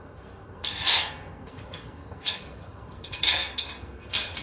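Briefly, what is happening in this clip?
Steel frame parts of an IKEA LERBERG shelf unit clinking and knocking against each other while being lined up for a bolt.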